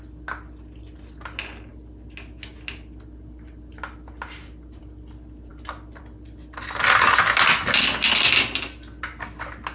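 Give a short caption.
A plastic Dog Brick puzzle feeder clicking and clattering as a puppy noses and paws at its sliding lids and lift-out bone pieces to get at food. Scattered light clicks.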